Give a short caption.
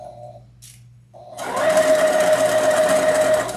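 Electric sewing machine stitching felt, its motor whine stepping up and down in pitch as the speed changes.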